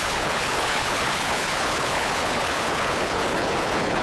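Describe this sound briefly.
Model rocket lifting off, heard from a camera riding on the rocket.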